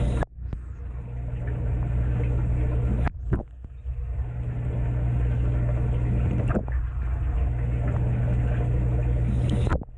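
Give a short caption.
Kenmore 587.14132102 dishwasher in its wash phase, heard from inside the tub: water from the bottom wash arm sprays and splashes over the dishes and racks over a steady hum from the wash pump motor.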